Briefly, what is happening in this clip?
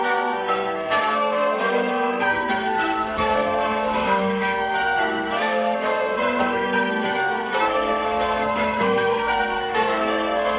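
A ring of eight church bells cast by John Taylor & Co ringing changes: an unbroken, even run of strikes, one bell after another, with the ringing of each overlapping the next.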